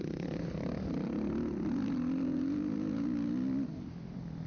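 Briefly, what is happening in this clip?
Motocross dirt bike engine revving hard, its pitch climbing and falling again and again as the throttle is worked.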